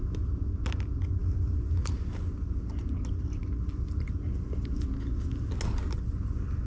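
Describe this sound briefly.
Steel spiral lock wrist pin retainer being wound into the groove of a piston's pin bore with a small screwdriver: scattered light metal clicks and scrapes.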